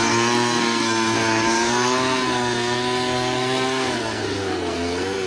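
Chainsaw engine running at a steady high speed, its pitch sagging slightly about three and a half seconds in and falling away near the end.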